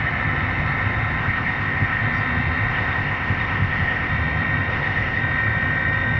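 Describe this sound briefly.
Model freight train rolling along its track: a steady running whir with a fixed high whine over a low rumble, slowly getting quieter as the train moves on.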